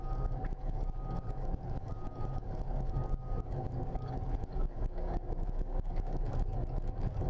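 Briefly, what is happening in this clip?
Crawler dozer's diesel engine running steadily, heard from inside the cab.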